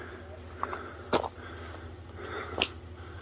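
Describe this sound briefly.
Footsteps on a gravel and dirt trail: irregular soft crunches with a few sharp clicks.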